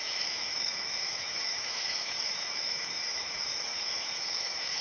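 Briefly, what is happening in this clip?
Crickets chirping in a steady, unbroken chorus of high trills, over an even hiss.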